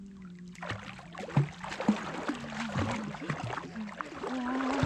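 Water splashing in a shallow stream, starting about a second in and going on in irregular bursts.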